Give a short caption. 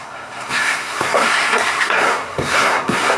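Scissors cutting through denim as the overhanging knee-patch fabric is trimmed away, with rustling as the fabric is handled and several short sharp snips.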